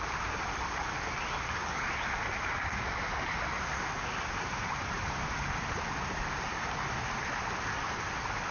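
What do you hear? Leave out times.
Steady rush of a waterfall, with a few faint bird chirps above it.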